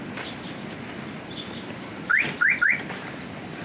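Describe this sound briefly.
A bird chirping: one short rising chirp.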